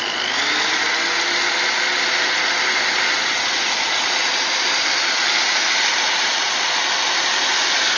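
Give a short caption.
Defort DID-501-B 500 W impact drill running free with no load, its motor whining steadily.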